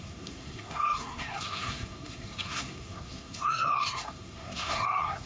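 Newborn kitten, about 40 hours old, mewing three times: short, high-pitched mews that rise and fall in pitch, the last two close together.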